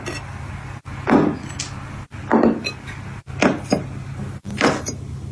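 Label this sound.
dishes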